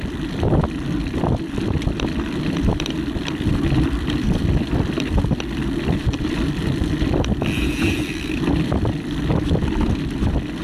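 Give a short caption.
Mountain bike ridden fast down a dirt trail: a steady low rumble of tyres and wind buffeting the action-camera microphone, broken by frequent knocks and rattles from the bike as it hits bumps.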